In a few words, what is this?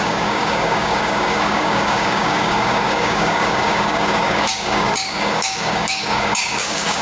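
hammer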